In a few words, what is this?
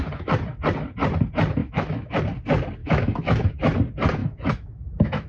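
cleaver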